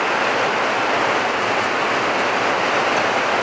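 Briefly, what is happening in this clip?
Steady rain, an even, constant hiss with no breaks.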